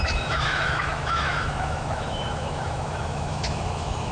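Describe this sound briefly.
Wild turkey gobblers gobbling, faint, several times over.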